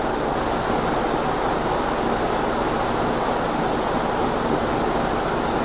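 Leslie Locke (Evergo) Scottsdale 48-inch ceiling fan running at speed: a steady rush of air from the spinning blades over a faint low motor hum.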